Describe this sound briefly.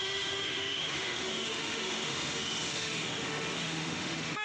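Street traffic with vehicle horns honking over a steady traffic noise.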